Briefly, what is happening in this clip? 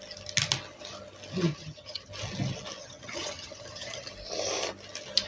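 Plastic disposable gloves crinkling while cooked crab is picked apart by hand.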